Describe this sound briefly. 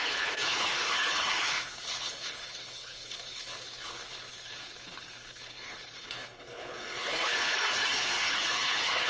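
Rotary car polisher running with a foam pad on the paint, a steady motor whine.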